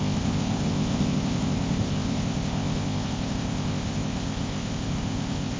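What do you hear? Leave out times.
Large circular head saw of a sawmill, engine driven, cutting through a square timber on the carriage.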